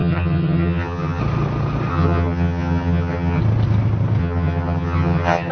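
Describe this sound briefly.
Engine and road noise of a moving passenger vehicle heard from inside it.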